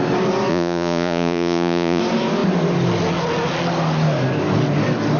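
A pack of BriSCA F2 stock cars racing past, several engines running and revving at once. The pitch rises and falls, with one car's note dropping as it passes about two and a half seconds in.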